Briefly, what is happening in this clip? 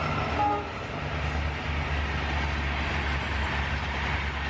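WDP4B diesel-electric locomotive with a 16-cylinder EMD 710 two-stroke engine passing with a passenger train. A deep engine drone comes first.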